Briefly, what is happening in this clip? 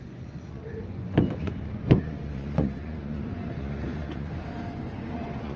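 Honda Civic door handle pulled and the door latch clicking open.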